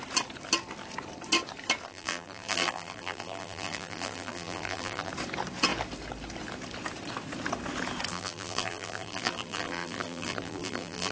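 Two boxer dogs licking and chewing food out of stainless-steel bowls, the metal bowls clinking and clattering against their muzzles and the stand in a rapid, irregular run of sharp clicks.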